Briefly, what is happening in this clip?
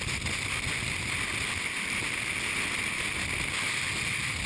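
Typhoon wind blasting across the camera microphone.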